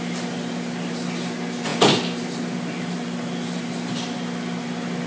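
A steady low hum with a single sharp knock about two seconds in.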